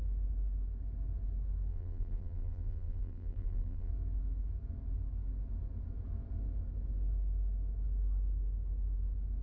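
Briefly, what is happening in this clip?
Steady low rumble of an SNCF AGC (B82500-series) regional train rolling slowly through a tunnel, heard from inside the driver's cab.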